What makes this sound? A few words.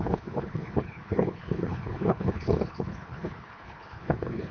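train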